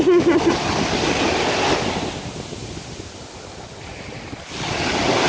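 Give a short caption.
Small waves breaking and washing up a sandy shore, in two swells.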